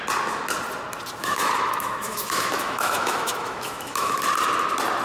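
Pickleball rally: paddles striking a hard plastic pickleball in a quick exchange, about eight sharp pocks each followed by a short ring.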